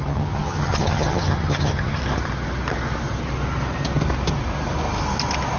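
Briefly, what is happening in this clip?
Steady low rumble of a car on the road, engine and tyre noise heard from inside the moving vehicle, with faint voices at times.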